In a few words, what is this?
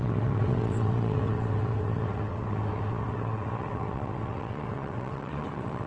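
engine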